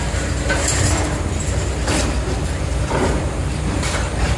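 Long-reach demolition excavators at work: the diesel engines run steadily underneath while the crusher attachment breaks and pulls at the building, giving several crunches and clanks of concrete and steel debris about once a second.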